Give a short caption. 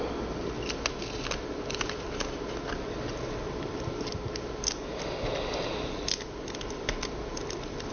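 Masking tape being peeled off the edges of watercolour paper: an irregular crackling rip with scattered small clicks as the tape lifts away.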